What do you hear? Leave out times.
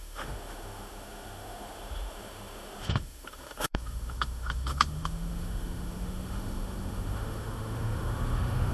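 A car's engine and tyre noise heard from inside the cabin as it gathers speed.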